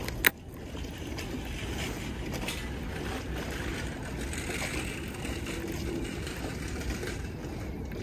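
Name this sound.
ambient noise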